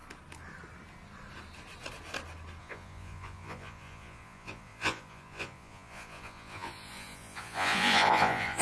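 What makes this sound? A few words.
chisel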